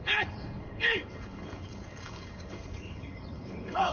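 Two short high-pitched voice calls, each falling in pitch, about a second apart, over a low background murmur with faint scattered clicks.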